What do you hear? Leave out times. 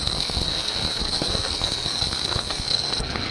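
A few scattered knocks of a shovel working soil.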